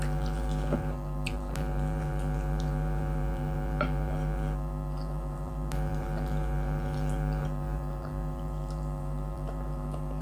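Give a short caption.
Air conditioner running with a steady hum of several tones, with faint chewing and small clicks of eating by hand over it.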